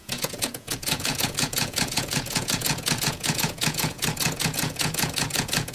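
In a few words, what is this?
typewriter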